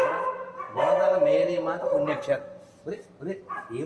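A man talking in a raised voice, with a long drawn-out stretch in the first half, then shorter bursts of talk.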